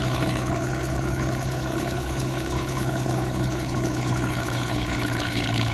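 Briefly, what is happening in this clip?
McCormick Farmall H tractor's four-cylinder engine running steadily under load while it pulls a weight sled.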